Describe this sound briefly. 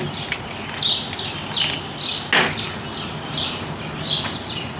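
Small birds chirping over and over, with two sharp clicks from handling a plastic vinegar bottle.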